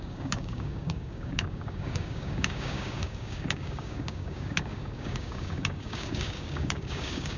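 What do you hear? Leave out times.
Heavy rainstorm heard from a vehicle in traffic: a steady low engine hum under a constant hiss of rain, with many sharp ticks of drops striking the glass.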